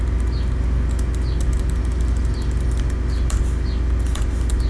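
Computer keyboard keys clicking irregularly as code is typed and deleted, with a couple of louder clicks near the end, over a steady low electrical hum.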